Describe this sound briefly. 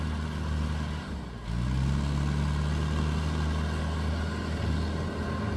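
Diesel tractor engines running under load while hauling a heavily loaded sugarcane trailer.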